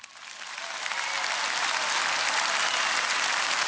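A large seated audience applauding, swelling up over the first second and then holding steady.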